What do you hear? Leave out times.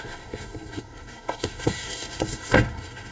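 Packaging being handled while a product box is unpacked: light rustling and scraping with scattered small clicks.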